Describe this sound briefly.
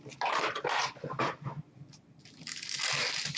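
Hockey card packs being torn open and their wrappers crinkled by hand, in irregular bursts of tearing and crinkling with short pauses between them.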